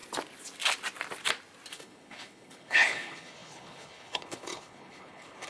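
Irregular clicks and clinks of hand tools and metal parts, with a short scrape about two and a half seconds in, as a heat-wrapped Tomei exhaust manifold is fitted back in place.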